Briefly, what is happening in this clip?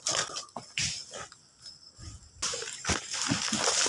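Dry rustling and crunching in oil palm frond litter, as from footsteps and movement through dead fronds.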